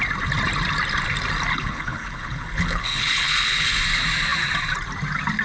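Underwater scuba regulator exhaust bubbles: a steady fizzing crackle, with a louder rush of exhaled bubbles lasting about two seconds from about two and a half seconds in.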